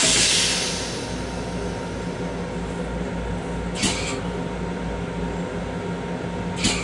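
Steady hum and rumble of a Long Island Rail Road M7 electric railcar running, heard inside its restroom. About half a second in comes a short hiss that fades away, and two brief knocks follow later.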